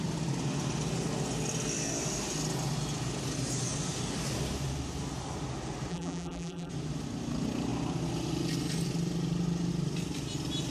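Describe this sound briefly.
Traffic noise in a slow jam: a steady low engine hum, with motorcycles passing close by, their engines rising and falling in pitch several times.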